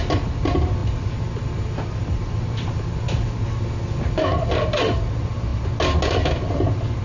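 Cookware clattering: a spatula and utensils knocking against a wok and dishes in sharp knocks, a few at the start, a cluster about four and a half seconds in and another about six seconds in, over a steady low hum.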